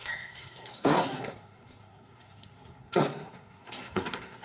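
A cardboard shipping box and its packing being handled: a few short, sharp scrapes and knocks. The loudest comes about a second in, another about three seconds in, and a smaller one just after four seconds.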